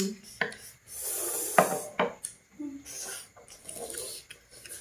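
Eating sounds: crunching and rustling of fresh lettuce and herbs being handled and chewed, with a few sharp clicks scattered through.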